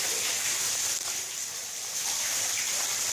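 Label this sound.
running water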